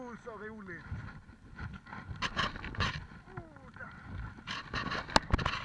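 Gulls calling: a quick series of falling cries near the start and a single falling cry about halfway through, over bursts of water splashing against the boat's hull and wind noise.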